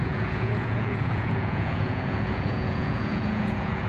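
Steady outdoor background rumble, loud and even throughout, with a faint low hum and no distinct events.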